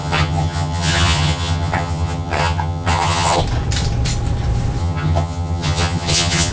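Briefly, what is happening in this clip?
Rustling and light clicks of cardboard and paper being handled as a small cardboard box is opened and a shock mount is taken out, with a paper leaflet rustling too. A low steady hum runs underneath.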